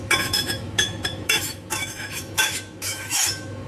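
A metal spoon scraping cooked minced pork out of a stainless steel saucepan into a steel mixing bowl: a quick series of ringing metal clinks and scrapes, about two a second.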